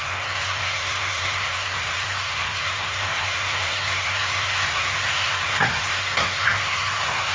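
Wide rice noodles, chicken and squid sizzling in a frying pan on high heat, a steady hiss, as a wooden spatula stirs them. From about five and a half seconds in, the spatula knocks against the pan a few times, the loudest knock near the end.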